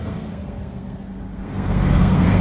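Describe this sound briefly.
SHERP's Kubota diesel engine running as the vehicle drives off-road, its revs rising and falling.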